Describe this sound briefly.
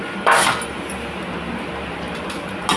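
Scattered clinks and knocks of steel utensils (a strainer spoon against steel pots and a plate) while boiled noodles are handled and rinsed, over a steady faint background hiss.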